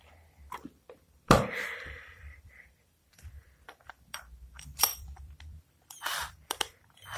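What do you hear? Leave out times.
Clicks and clatter of steel drill bits handled in a plastic bit case, and a spade bit being fitted into a cordless drill's chuck.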